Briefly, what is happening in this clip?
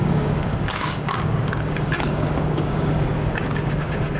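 A small electric blower running steadily.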